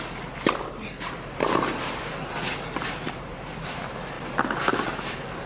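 Tennis ball being struck by rackets during a rally on a clay court: sharp hits roughly a second apart over a steady background of crowd and court ambience.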